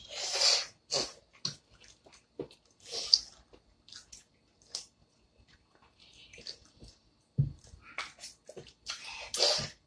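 Eating boiled peanuts up close: soft, wet shells split open by hand and kernels chewed, heard as scattered small clicks and short hissy sucks as the brine is sucked from the shells.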